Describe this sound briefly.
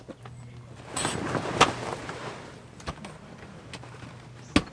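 Heavy canvas swag being handled and rustled as it is pitched.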